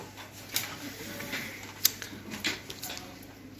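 Scattered clicks and knocks of a stripped-down laser printer's metal chassis and plastic parts being handled and set down, over a steady low hum.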